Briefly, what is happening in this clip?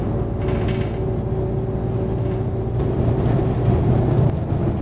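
Metro-Scania single-decker bus under way, heard from inside the saloon.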